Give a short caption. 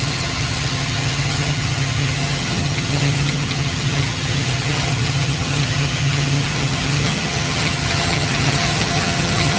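Diesel train pulling away from a station.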